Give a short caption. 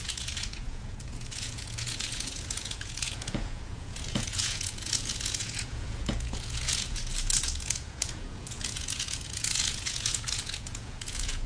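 A crown handled and scratched close to the microphone as an ASMR trigger: a continuous crackly, crinkly rustle in uneven bursts, full of small clicks.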